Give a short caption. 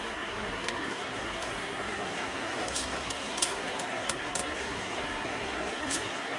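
A Chinese cleaver splitting shell-on prawns lengthwise on a wooden chopping board: short scraping, crackling cuts through the shell and a few knocks of the blade on the board, in several brief clusters. Under it runs a steady mechanical hum.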